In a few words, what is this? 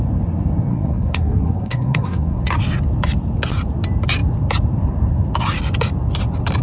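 cooking utensils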